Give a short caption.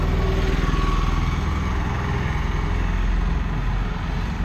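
Street traffic: motor vehicles and motorcycles passing, their engines swelling and fading several times over a steady low rumble.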